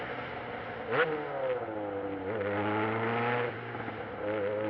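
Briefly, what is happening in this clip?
Motorcycle engine riding in traffic, its pitch climbing as it accelerates and dropping at each gear change or easing off, over and over. A few sharp clicks cut through it.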